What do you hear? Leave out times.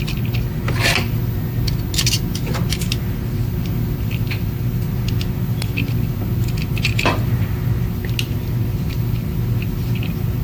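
Small clicks and ticks of a hex key turning screws into a laser mount and of the mount being handled.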